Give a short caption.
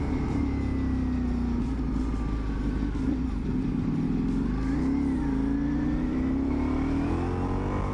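Ducati Multistrada V4 Pikes Peak's V4 engine under way, with wind noise on the microphone.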